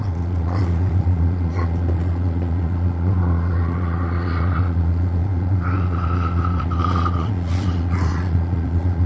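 A steady low mechanical hum throughout, with two faint higher tones about three and a half and five and a half seconds in.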